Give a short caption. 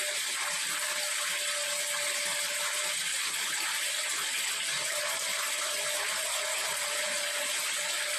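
A steady, even hiss like running water, with no distinct events.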